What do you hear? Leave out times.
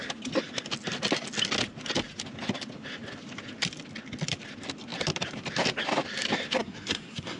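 Hand tools scraping and clicking against a metal vent-window frame as brittle old window rubber is picked out of its channel, in short irregular clicks and scrapes.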